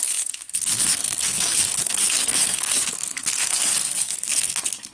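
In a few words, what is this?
plastic bag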